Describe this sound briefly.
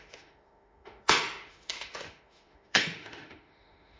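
Plexiglass pieces and tools being picked up, set down and shifted on a wooden workbench: irregular knocks, taps and short scrapes, a few of them sharp and loud.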